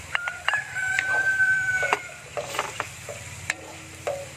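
A rooster crows once, a single long call starting about half a second in and lasting over a second and a half, over scattered clicks and scrapes of a wooden spatula stirring food in a large metal wok.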